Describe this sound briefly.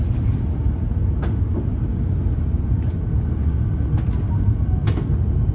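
Melbourne Metro electric suburban train running, heard from inside the carriage: a steady low rumble with scattered sharp clicks and rattles.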